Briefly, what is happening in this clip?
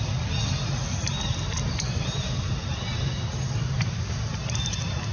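Outdoor ambience: a steady low rumble with many short, high chirps and a few sharp clicks over it.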